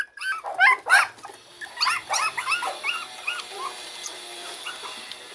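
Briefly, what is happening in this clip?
Young puppies whimpering and squealing in high, short cries.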